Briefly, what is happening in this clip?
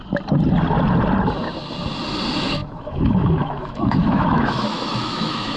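Underwater breathing through a scuba regulator, heard from the diver's own camera.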